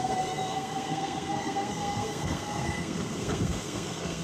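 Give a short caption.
Electric multiple unit train pulling away.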